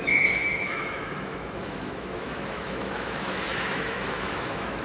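Referee's whistle: one short, steady, high blast about a third of a second in, over the steady low hum of the ice rink.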